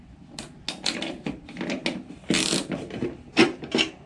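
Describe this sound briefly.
Screwdriver turning out the screw that holds the access cover on an electric water heater: a run of irregular clicks and light scrapes.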